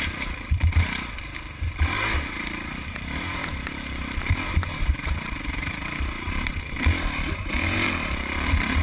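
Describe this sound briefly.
Dirt bike engine revving up and down as the bike picks its way over rocky single track, with a rumbling, buffeting low end and a clatter of rocks and chassis knocks, several sharp knocks standing out.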